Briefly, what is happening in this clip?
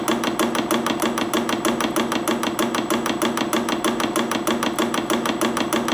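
Giandesin AV1 automatic winding machine running, its spinning winding head making a fast, even clatter of clicks over a steady mechanical hum.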